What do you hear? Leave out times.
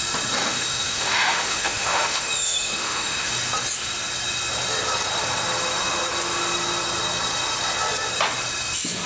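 Bottling equipment running with a steady hiss and whine.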